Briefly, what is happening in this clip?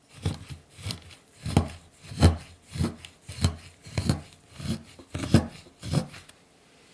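Knife chopping couverture dark chocolate on a wooden cutting board.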